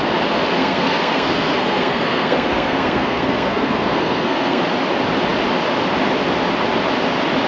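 Steady rush of moving river water.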